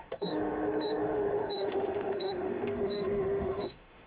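HTVront Auto Tumbler Press's motor running steadily for about three and a half seconds as its heated chamber clamps shut around a glass can at the start of a press cycle, stopping abruptly just before the end. A short high beep sounds about every two-thirds of a second while it closes, and a click comes just before the motor starts.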